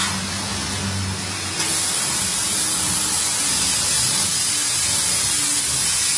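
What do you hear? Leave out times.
Fiber laser tube-cutting machine running, with a loud hiss of gas from the cutting head that stops and restarts several times between cuts, over a low steady machine hum.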